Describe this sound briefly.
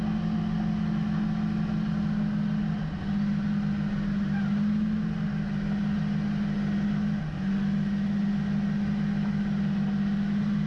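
Caterpillar 615C elevator scraper's diesel engine running steadily, heard from inside the operator's cab.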